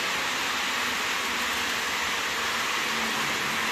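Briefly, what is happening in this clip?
O-gauge model train running on three-rail track.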